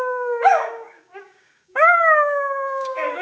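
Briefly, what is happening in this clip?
A whippet howling.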